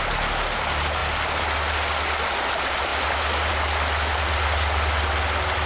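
Rushing river water, a steady even hiss, over a low steady rumble.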